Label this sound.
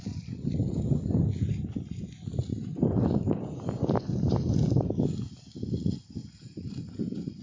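sickle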